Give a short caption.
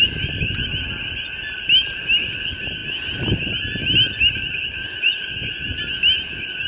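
Night chorus of coqui frogs: a dense, steady mass of two-note 'co-kee' calls, each rising in pitch.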